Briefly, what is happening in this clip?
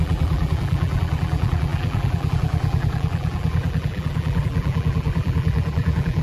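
Kawasaki Ninja 650's parallel-twin engine idling steadily.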